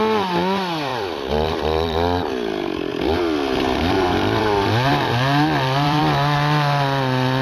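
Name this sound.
chainsaw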